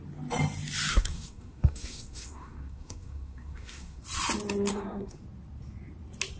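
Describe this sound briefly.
Hands rubbing and mashing crumbly chhena (fresh cheese curd) with sugar against a steel plate: irregular soft scraping and rustling strokes.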